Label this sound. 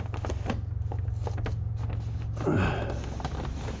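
paper rustling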